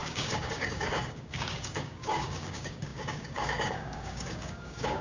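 Stone pestle (ulekan) grinding and crushing red chilies in a stone mortar (cobek): a series of quiet, irregular rough scrapes, roughly one or two a second.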